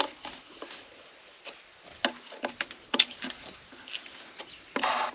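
Scattered clicks and taps of a screwdriver and fingers on a plastic electrical box as its lid screws are done up. There is a short rustle about four and a half seconds in.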